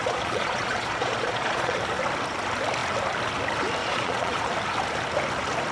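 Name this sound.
stream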